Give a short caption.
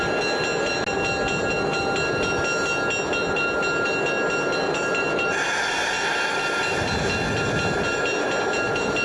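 MLW S-12 switcher's ALCO 539 six-cylinder turbocharged diesel engine running at low throttle: a steady rumble with a steady high whine.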